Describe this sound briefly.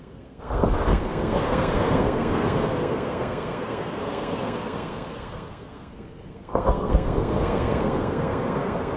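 Ocean waves breaking on a beach.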